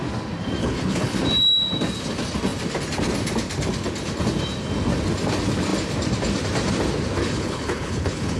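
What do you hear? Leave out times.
Freight locomotive horn sounding the grade-crossing signal: long, long, short, long. Underneath it run the steady rumble of the Norfolk Southern SD70M-led locomotives and the click of their wheels on the rails.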